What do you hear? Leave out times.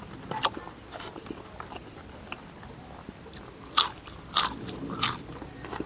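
A person chewing food close to a clip-on microphone, with irregular sharp crunches as he bites and chews.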